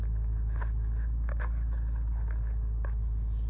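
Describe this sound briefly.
Steady low rumble of an idling car heard inside the cabin, with scattered clicks and crinkles as a ratchet's packaging is handled and opened close to the microphone.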